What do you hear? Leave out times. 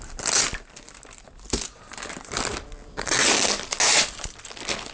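Thin plastic mailer bag crinkling as it is handled and pulled open, in short separate bursts.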